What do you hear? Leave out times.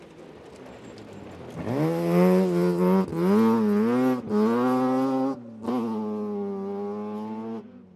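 1970 Mazda RX2 rally car's rotary engine at race pace.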